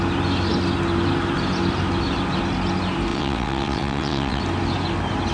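Steady low drone of an idling engine, with small birds chirping over it.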